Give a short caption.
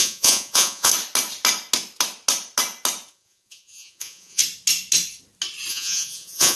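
Hand hammer striking hot steel on an anvil, rolling the hinge barrel of a forged skillet handle around a quarter-inch drift.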